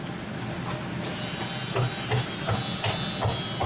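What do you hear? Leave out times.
Electric hair clippers running with a steady low buzz.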